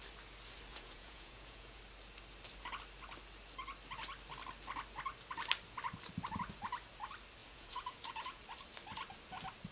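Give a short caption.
Guinea pig and Dutch rabbit chewing and moving about in loose hay.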